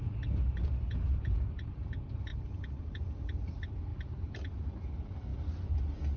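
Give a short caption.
Camper van driving on a slushy road, heard from inside the cab: a steady low engine and road rumble, the engine note falling as the van slows.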